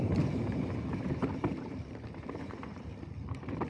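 Mountain bike rolling down a dirt trail: a low rumble of tyres and wind on the mic that eases off over the first couple of seconds, with scattered clicks and knocks from the bike rattling over bumps.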